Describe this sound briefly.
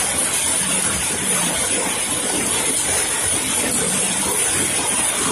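A steady rushing noise of running or falling water, even throughout with no single sound standing out.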